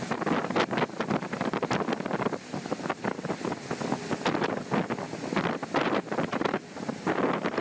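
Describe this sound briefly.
Wind buffeting the microphone in gusts over the steady rushing of a fast catamaran ferry's churning wake.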